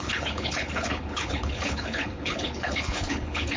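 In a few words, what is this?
puppy claws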